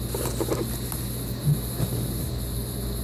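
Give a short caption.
Hands handling a laptop and its stylus over a steady low hum.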